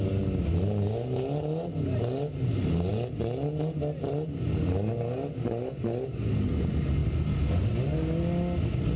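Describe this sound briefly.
Race car's engine heard from inside its stripped, caged cabin, revved up and down over and over while the car waits and creeps forward.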